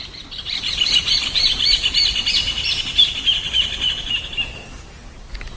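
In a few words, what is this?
bird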